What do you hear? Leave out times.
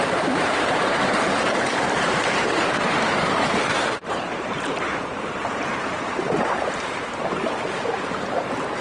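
Wind buffeting the microphone over choppy sea water lapping and splashing around a kayak.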